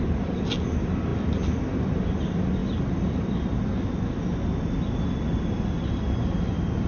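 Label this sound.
background noise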